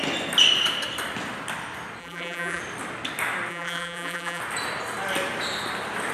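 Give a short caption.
Table tennis balls ticking off tables and paddles in rallies, coming in runs of quick hits, over background voices of other players.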